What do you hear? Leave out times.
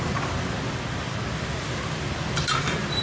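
Ceramic bowls clinking against each other as they are handled, about five short sharp clinks spread through the stretch, over a steady low rumble.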